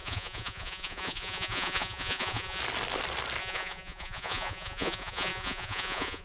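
Plastic packaging crinkling and crackling steadily as it is pulled open from around a soft folded item.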